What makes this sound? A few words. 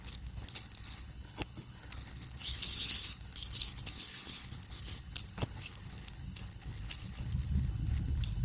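ribbon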